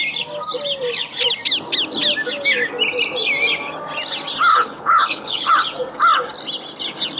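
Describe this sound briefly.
Many songbirds chirping and calling over one another, a forest birdsong ambience.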